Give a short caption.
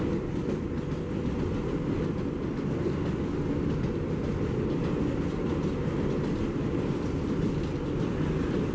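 An R188 subway car running at speed, heard from inside.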